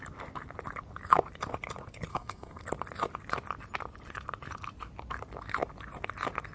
small dog eats pieces of cucumber and carrot
As I heared our doog eating the crunchy vegetables, I quick got my Zoom H4n to record it. The maybe some noise of a fly or traffic in the background, but the internal mics were very close to the food-bowl. I had some issue when I came very close as the dog tried to eat as fast as possible, so i prefered to lay the recorder on the ground and kept away with my arm so the eating could be more relaxed. But the dog gobbled anyway in a fast way. Enjoy the soundscape. Maybe use it for ASMR ;-)